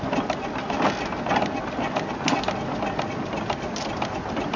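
Steam traction engine running, with a rapid, even clicking from its moving parts. A short, high squeak about four seconds in.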